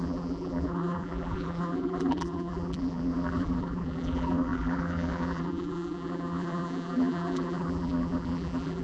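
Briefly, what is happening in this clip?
Motocross bike engine revving hard and dropping back.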